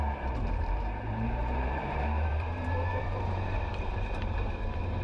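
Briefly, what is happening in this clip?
Rally car engine heard from inside the cabin.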